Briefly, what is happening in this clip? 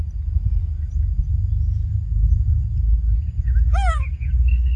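Steady low rumble.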